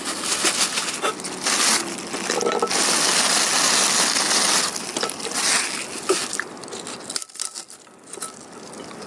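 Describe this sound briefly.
Close-miked eating: pecel sayur (boiled vegetables and fried tofu in peanut sauce, with crackers) being chewed, eaten by hand, with scattered sharp clicks.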